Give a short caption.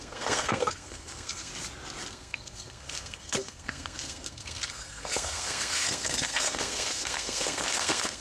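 Rustling and crinkling of a nylon inflatable sleeping pad being unfolded and spread out by hand, with many small crackles.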